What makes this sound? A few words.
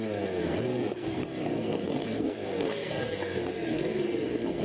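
dirt bike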